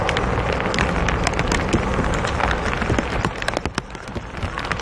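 Rain falling steadily, with single drops striking close by as irregular sharp taps; a few louder taps come a little past the middle.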